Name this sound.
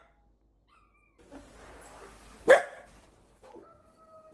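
dog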